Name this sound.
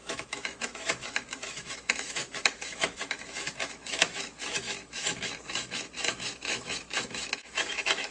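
knife chopping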